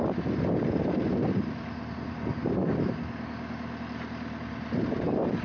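An engine idling steadily, partly covered by rough gusts of wind on the microphone that ease off in the middle and return near the end.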